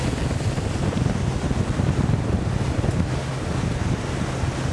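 Wind buffeting the microphone on a moving boat, over the low, steady drone of the boat's motor.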